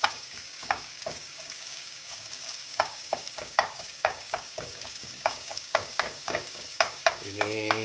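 Wooden spatula stirring sliced shallots, garlic and shrimp paste in a wok, knocking and scraping against the pan about twice a second over a steady sizzle of frying oil.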